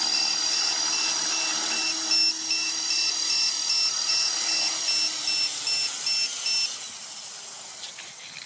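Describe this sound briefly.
HK450 V2 electric RC helicopter with a Turnigy SK3 2839 3600KV brushless motor hovering, with a steady high-pitched motor whine over the whir of the rotor blades.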